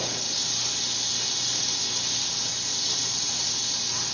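Kitchen tap running steadily into a sink while raw turkey wings are washed, an even hiss of water.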